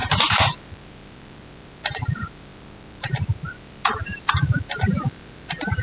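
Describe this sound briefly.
Computer keyboard typing: short, irregular bursts of keystrokes with brief pauses between them.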